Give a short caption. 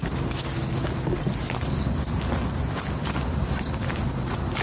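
Steady, high-pitched chorus of night insects.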